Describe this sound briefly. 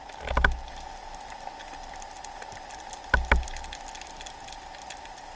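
Underwater sound picked up through a camera housing on a speargun: a steady hum.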